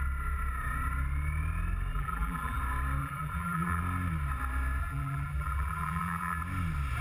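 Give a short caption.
Motorcycle engine and road noise heard from a bike-mounted camera.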